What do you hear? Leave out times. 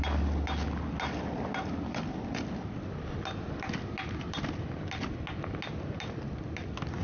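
A metal tool striking rock.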